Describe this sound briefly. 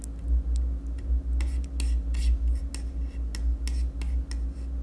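Typing on a computer keyboard.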